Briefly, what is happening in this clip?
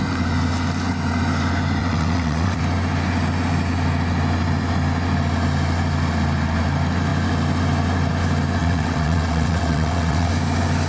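Steyr 9145 tractor's diesel engine running steadily under load while pulling a mounted plough through the soil.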